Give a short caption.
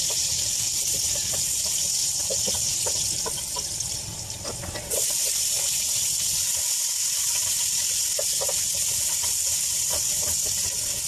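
Spring rolls deep-frying in a pan of oil, with a steady soft bubbling crackle.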